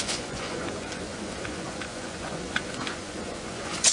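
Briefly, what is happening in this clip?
Scattered sharp clicks and taps of small tools and parts handled on a repair bench, over a faint steady hum.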